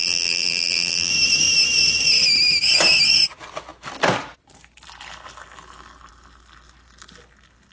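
Glass stovetop kettle whistling at the boil, a steady high whistle that cuts off suddenly about three seconds in as it comes off the heat. A couple of sharp knocks follow, then faint hot water pouring into a mug.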